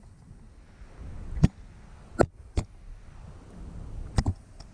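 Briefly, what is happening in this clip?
Sharp irregular knocks, about nine in all, as a chimney inspection camera bumps against the brick flue walls while it is lowered, over a low rumble.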